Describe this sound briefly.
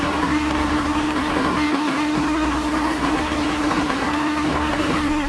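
Steady machinery hum with one constant droning tone over an even rushing noise.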